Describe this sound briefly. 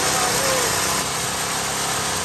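A steady mechanical drone like a small engine or motor running, with a low hum under a dense even hiss.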